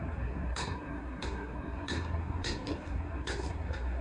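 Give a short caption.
Metal spoon clinking and tapping against a glass bowl and a glass baking dish while spooning tomato sauce: irregular light clinks, a few sharper than the rest.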